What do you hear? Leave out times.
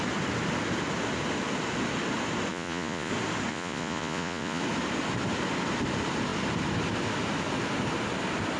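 River water rushing over rocks at a waterfall, a steady rush of water.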